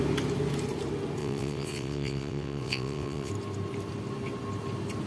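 Close-up chewing of a mouthful of rice and fried egg, with a few light clicks of a metal spoon against a ceramic plate, over a low steady hum.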